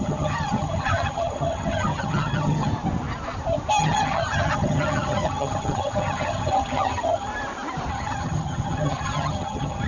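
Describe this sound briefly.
A flock of geese, greater white-fronted geese and cackling geese, calling continuously with many short overlapping high honks. A low rumble comes and goes beneath the calls.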